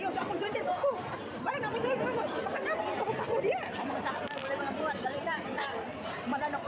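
Chatter of several voices talking over one another, steady throughout.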